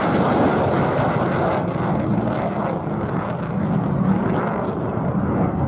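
Eurofighter Typhoon's twin EJ200 turbofan engines in afterburner, loud, steady jet noise as the fighter climbs away in a banking turn.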